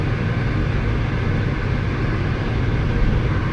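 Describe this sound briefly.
Steady rush of airflow over a sailplane's canopy in flight, heard inside the closed cockpit.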